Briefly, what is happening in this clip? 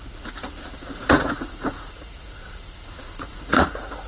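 Cardboard shipping box being opened by hand: scattered crackles and cracks of the cardboard and its tape.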